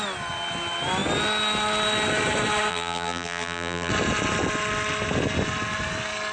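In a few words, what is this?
model airplane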